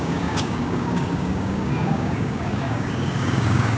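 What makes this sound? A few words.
traffic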